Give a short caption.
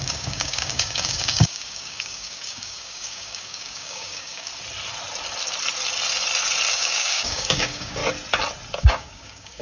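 Onions, ginger and green chillies sizzling in oil in a clay pot while a spatula stirs and scrapes, with frequent sharp clicks of the utensil against the pot.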